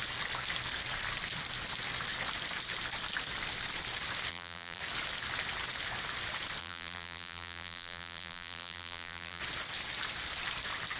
Thunder Storm And Rain (Outside Apt)
Recording a storm going on outside my apartment. Phone was sat in the window while recording with a screen in the way.
Weather, Rain, Lightning, Ambience, Thunder, Thunderstorm, Storm